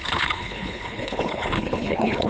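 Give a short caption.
Water trickling and gurgling in an aquaponics fish tank.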